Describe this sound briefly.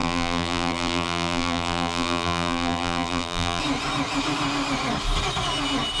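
Carbureted inboard boat engine running steadily, its pitch wavering a little.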